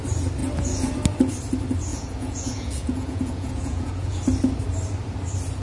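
Pen writing on paper: a run of short, faint scratching strokes as a word heading is written, with a few small taps of the pen, over a low steady hum.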